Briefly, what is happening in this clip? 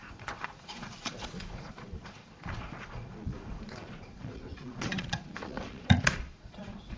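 Meeting-room bustle.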